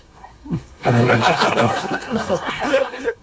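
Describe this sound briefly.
A person slurping a mouthful of instant noodles from Korean army stew.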